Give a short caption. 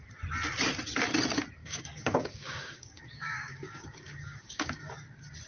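Thin firewood sticks being laid on and knocking against a metal charcoal jiko as its kindling burns, giving irregular clicks and knocks.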